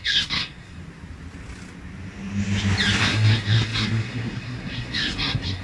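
Female rosy-faced lovebird giving short, sharp chirping calls in quick clusters: a couple near the start, a dense run in the middle, and more near the end. They are the calls of a lone hen whose mate has flown away.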